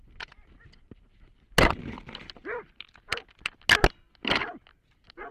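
Close-range scuffle between dogs and wolves in snow: several sudden loud snarling bursts and sharp cracks, with a few short yelps.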